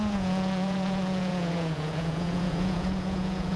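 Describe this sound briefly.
Blade QX3 quadcopter's electric motors and propellers buzzing, heard from on board, with the pitch wavering up and down as the drone speeds and slows its rotors to hold and shift position.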